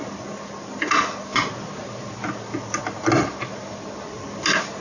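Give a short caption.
A few sparse, short clicks and taps of an M.2 NVMe SSD being inserted into its slot and pressed down onto a mini PC's motherboard.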